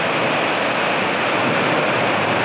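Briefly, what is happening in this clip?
Heavy rain pouring down in strong wind: a dense, even hiss of rainfall that swells slightly in loudness now and then.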